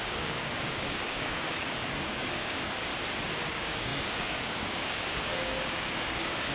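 Steady, even rushing noise, like running water or surf, with no separate events.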